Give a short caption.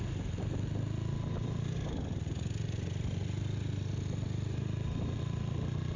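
Honda Megapro single-cylinder four-stroke engine in a Yamaha Mio scooter, heard from the rider's seat while riding, mixed with rushing wind and road noise.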